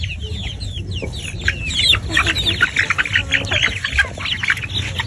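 A flock of chickens feeding, with many short, high clucks and calls overlapping. They grow busier and louder from about a second in.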